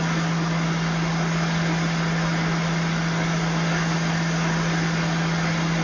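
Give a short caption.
Hot air rework station blowing steadily, a constant hiss of airflow over a low fan hum, as it heats the flight controller's MCU to melt the solder for removal.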